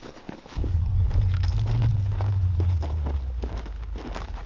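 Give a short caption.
Footsteps crunching over rocky ground, with the clicks and knocks of soldiers' gear and rifles as they move.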